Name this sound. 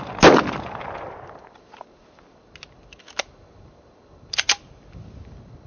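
pistol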